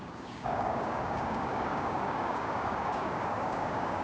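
Steady road-traffic noise from a busy multi-lane road, starting abruptly about half a second in. It is opened by one high, quickly falling chirp.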